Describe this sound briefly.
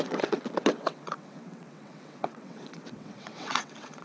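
Clear plastic tackle boxes clattering and clicking as one is pulled out of a soft lure bag and opened, the lures shifting inside.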